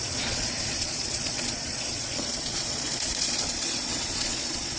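Sliced onions sizzling steadily in hot oil in a large aluminium kadhai, with one faint tick about three seconds in.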